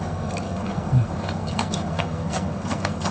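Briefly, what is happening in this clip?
Two people biting and chewing raw okra pods: scattered crisp crunches and wet clicks of mastication, over a steady low hum.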